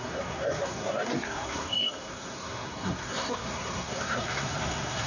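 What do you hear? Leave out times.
Background chatter of voices over a car engine running steadily.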